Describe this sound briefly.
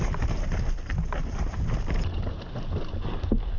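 Mountain bike descending a rough trail, heard through an action camera's microphone: steady wind buffeting with rapid clatter and knocks from the bike as it rides over the uneven ground.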